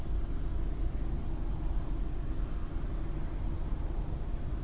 Cockerill-Sambre, blast furnace, soccer match
Cockerill-Sambre blast furnace plant and the noise of the crowd at a soccer match on the opposite bank of the river at Standard de Liège. Zoom H2.
Seraing, Belgium, 14 November 2008